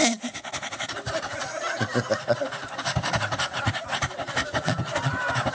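A person making rapid, breathy panting sounds without words for several seconds.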